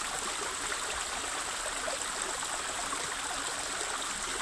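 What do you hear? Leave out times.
Shallow mountain creek running over rocks and gravel.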